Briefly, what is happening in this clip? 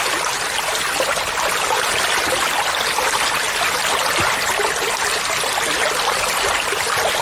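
Shallow rocky stream flowing over stones: a steady trickling and splashing of water, mostly high and hissy with little low rumble.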